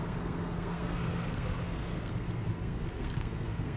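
Fendt 1050 tractor's large six-cylinder diesel engine running steadily at an even speed.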